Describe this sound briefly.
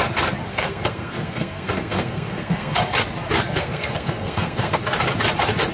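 Small amusement-park train riding along its track: a steady low rumble from the rolling cars.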